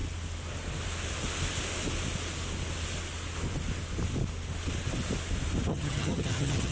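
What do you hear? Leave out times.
Wind buffeting the microphone over the wash of the sea, with a steady low hum underneath.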